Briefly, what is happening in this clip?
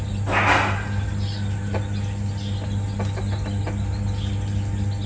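Hen clucking now and then in short, scattered calls.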